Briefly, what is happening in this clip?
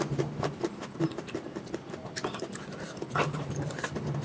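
Close-up mouth sounds of someone eating chili-spiced papaya rujak: wet chewing and lip smacks.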